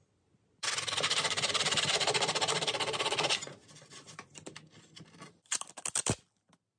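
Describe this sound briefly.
Hand work on a plastic part.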